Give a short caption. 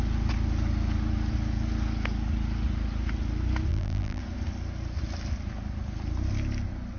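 Low, steady rumble of an off-road SUV engine and tyres driving along a dirt trail, with a few sharp ticks of stones or debris.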